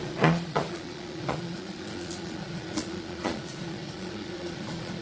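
Scattered sharp clicks and taps of a dog's claws on a tiled floor as it moves about searching, the loudest about half a second in, over a steady low hum.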